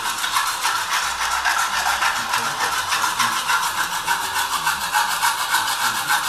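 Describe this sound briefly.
Rhythmic rasping strokes of a hand tool on wood, a luthier's workshop sound played back through a small speaker.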